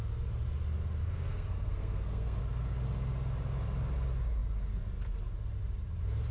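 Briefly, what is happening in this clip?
Chevrolet C30 wrecker's engine running under load as the truck pulls away in first gear, heard from inside the cab: a steady low rumble.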